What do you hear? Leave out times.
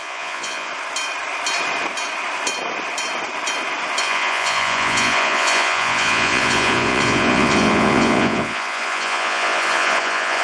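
A two-axle diesel shunting locomotive passes close, its engine running, hauling a train of covered boxcars that roll over the track.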